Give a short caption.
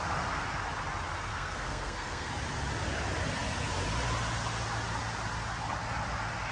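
A rushing outdoor noise with a low rumble underneath, swelling and fading several times.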